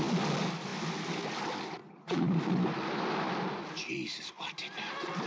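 Heavy churning and splashing water from a large animal thrashing at the surface, dropping out briefly about one and a half seconds in and breaking into sharp splashes near the end.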